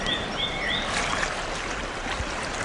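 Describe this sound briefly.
Flowing river water, a steady rush that swells louder a few times, with short high bird chirps and calls scattered over it.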